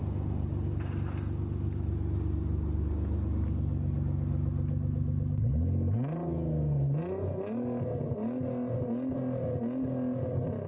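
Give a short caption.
Nissan GT-R R35 twin-turbo V6 with a loud aftermarket exhaust, one car driving hard.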